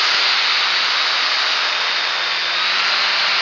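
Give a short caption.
Motor and propeller of a Top RC GeeBee R3R model racer in flight, heard from its onboard camera amid heavy wind rush. The whine steps up and down in pitch with throttle changes.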